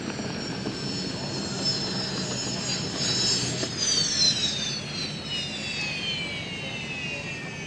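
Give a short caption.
Unlimited hydroplane's turbine engine at racing speed.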